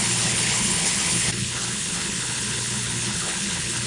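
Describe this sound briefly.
Slow-speed dental handpiece spinning rubber composite polishers against a composite restoration, a whir whose pitch wobbles up and down as the polisher is pressed on and eased off the tooth.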